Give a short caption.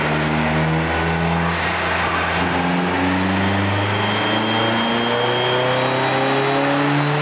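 Dodge Neon SRT-4's turbocharged 2.4-litre four-cylinder run hard on a chassis dyno, its pitch climbing in steps under load.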